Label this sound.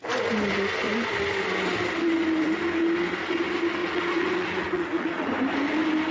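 hand blender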